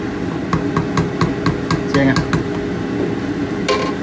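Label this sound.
spoon and pot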